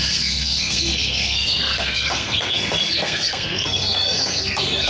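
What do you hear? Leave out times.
Oriental magpie-robin (kacer) singing a loud, continuous stream of quick, varied chirps and whistles.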